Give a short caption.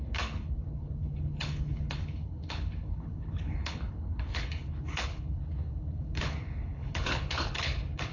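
Irregular light metal clicks and clinks of hand work on the front of a 6.1 Hemi V8: the timing chain and sprockets being fitted, with small clusters of quicker clicking now and then.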